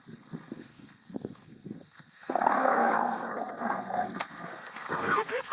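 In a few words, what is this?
cow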